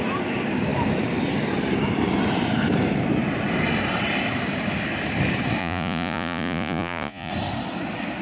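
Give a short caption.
A steady, loud engine drone with a fluctuating rumble underneath, continuing without a break.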